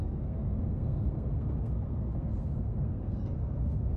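Cabin noise inside a high-speed train running at about 270 km/h: a steady low rumble, with a few faint clicks.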